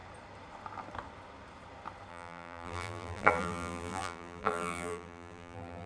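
A knife scraping ravioles across a wooden cutting board into a stainless steel pot: rasping scrapes on the wood, with two sharp knocks against the pot, the first the louder, a little over a second apart near the middle.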